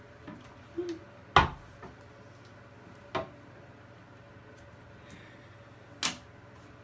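Hard plastic clicks and clacks from a toilet lid and its built-in child seat ring being raised and lowered: a few sharp knocks, the loudest about a second in, another about three seconds in and one more about six seconds in.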